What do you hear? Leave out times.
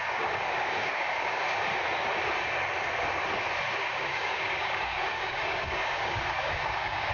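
A moving train heard from its open doorway: a steady rushing of wheels on rail and wind.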